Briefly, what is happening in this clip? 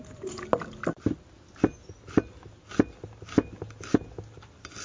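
Heavy cleaver slicing shallots on a thick wooden chopping block.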